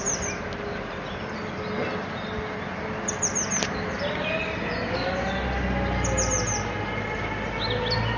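A small songbird singing short, very high phrases of a few quick falling notes, repeated about every three seconds. A low drone with faint rising tones builds in the background from about halfway.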